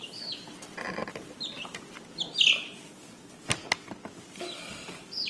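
Young chickens peeping: short, high chirps that fall in pitch, a few at a time, with two sharp clicks about two thirds of the way through.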